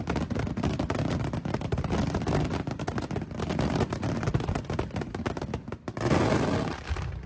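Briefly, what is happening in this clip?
Fireworks display finale.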